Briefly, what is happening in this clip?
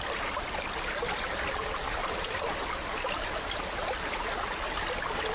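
River water flowing, a steady, even rush with no change in strength.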